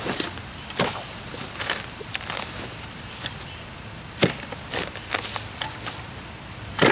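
Clamshell post-hole digger being jabbed into sandy loam, its blades biting into the ground in a few sharp chops. The loudest come about half a second in, midway and near the end, with softer knocks and scrapes of soil between.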